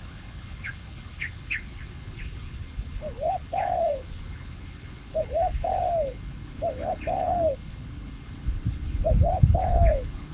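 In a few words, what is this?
dove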